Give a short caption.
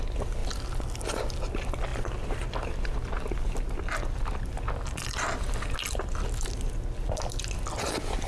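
Close-miked eating sounds of a person chewing and biting chicken adobo with rice, taken by hand: a dense, irregular run of mouth clicks and chews over a steady low hum.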